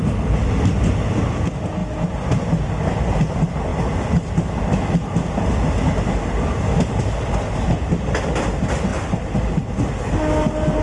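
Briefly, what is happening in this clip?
Train running on the track, a steady heavy noise of wheels and coaches with a clickety-clack.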